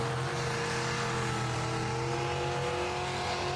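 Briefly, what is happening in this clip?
Modified Dodge Ram mud truck's engine revving hard and held at high revs as its tyres spin in deep mud.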